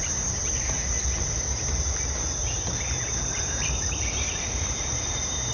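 A forest insect chorus, crickets or similar, making a steady high-pitched drone, with a low uneven rumble underneath.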